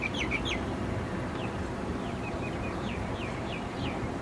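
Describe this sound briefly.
Steady low rumble of NSW 81 class diesel-electric locomotive 8169, an EMD V16 two-stroke, hauling a container train.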